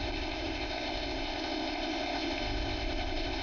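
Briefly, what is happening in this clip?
John Deere tractor's diesel engine running steadily at a constant speed, with a strong even hum.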